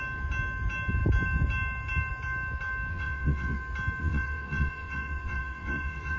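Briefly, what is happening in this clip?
Two GE diesel locomotives running light, a BNSF AC4400CW leading an ES44AC, approaching: a low engine and rail rumble that grows steadily louder.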